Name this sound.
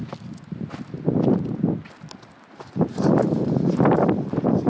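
footsteps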